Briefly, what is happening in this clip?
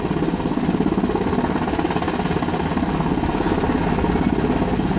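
UH-60 Black Hawk helicopter hovering close by, its rotors beating in a loud, steady, rapid chop.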